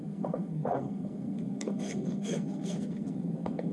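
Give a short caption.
Art Grip Aquarelle coloured pencil being sharpened after its lead broke.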